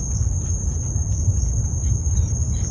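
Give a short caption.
Steady high-pitched trill of a night cricket chorus, over a low rumble.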